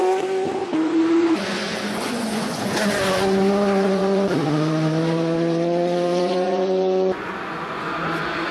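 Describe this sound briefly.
Rally car engines at high revs on a tarmac stage.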